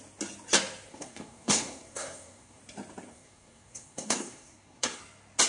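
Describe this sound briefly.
Metal parts of a follow spotlight's housing knocking and clicking as they are handled and fitted together: about a dozen irregular sharp knocks.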